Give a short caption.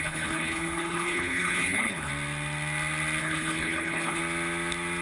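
Race motorcycle engine at full racing pace, recorded on board the bike.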